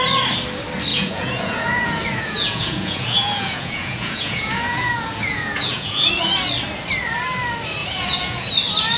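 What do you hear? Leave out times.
Many small birds chirping and calling over one another, a dense chorus of short rising and falling notes.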